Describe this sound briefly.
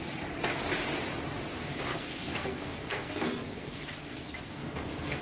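Die-casting foundry machinery running.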